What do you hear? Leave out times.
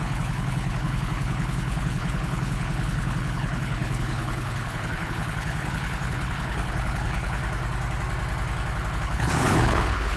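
Harley-Davidson Road Glide Ultra's Twin Cam 103 V-twin idling steadily through Vance & Hines pipes.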